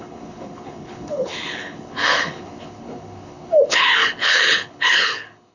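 A woman sobbing: a few shaky, gasping breaths, then three louder sobbing gasps in quick succession near the end, after which the sound cuts off suddenly.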